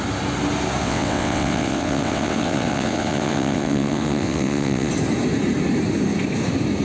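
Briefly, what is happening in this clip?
Freight ballast cars drawn by a Brandt hi-rail truck rolling past close by: steel wheels on the rail give a steady rumble and clatter, with occasional clanks and wheel squeal.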